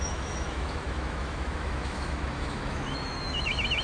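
A bird's quavering, rapidly wavering call starts about three and a half seconds in and lasts about a second, over a steady low rumble.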